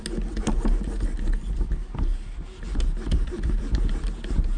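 Oil-dampened cloth rag being drawn back and forth between the clamped tension discs of a Singer 401A sewing machine: cloth rubbing and rustling with scattered small clicks and taps, over a low steady hum.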